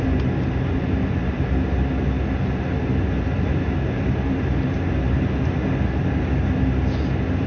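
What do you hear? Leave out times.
Bombardier Q400's Pratt & Whitney PW150A turboprop engines and propellers running at low power, heard from inside the cabin as the airliner taxis after landing: a steady low drone with several held tones.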